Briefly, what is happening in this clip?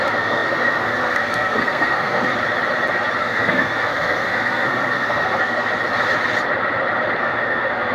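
Compressed-air spray gun spraying PU clear sealer.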